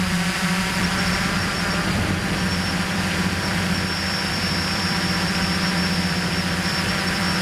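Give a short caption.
DJI F450 quadcopter's electric motors and propellers running steadily in flight, a low hum with a thin high whine above it, picked up close by the camera on the airframe.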